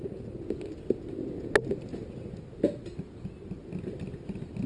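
One sharp, loud snap a little under two seconds in, with two softer knocks before and after it, over faint rustling.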